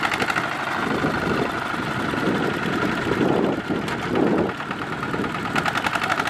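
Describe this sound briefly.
Single-cylinder diesel engine of a two-wheel walking tractor running steadily as it pulls a loaded rice trailer through deep mud, with a steady high whine over the engine note.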